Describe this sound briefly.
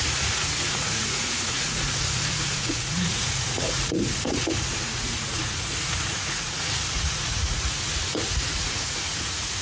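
Sliced raw beef sizzling in a hot wok with garlic.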